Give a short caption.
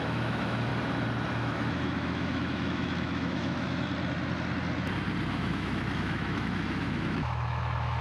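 Engine of a Tor-M2 tracked air-defence vehicle running steadily, a heavy low rumble.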